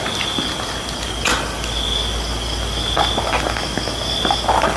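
Crickets trilling steadily in the background, with one sharp click about one and a half seconds in and a few softer clicks later as a cigarette lighter is worked to light a cigarette.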